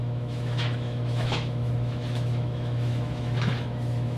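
Wooden rolling pin rolled over biscuit dough on a plastic pastry mat: three short rolling strokes over a steady low hum, then a sharp click at the very end.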